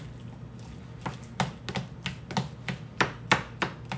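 A metal utensil mashing and chopping avocado into guacamole in a plastic container, clicking sharply against the container about three times a second, starting about a second in.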